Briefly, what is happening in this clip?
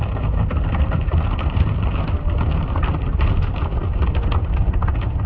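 Automatic car wash heard from inside the car: rotating cloth brushes scrubbing and slapping over the windshield and body while water sprays the glass, over a steady low rumble.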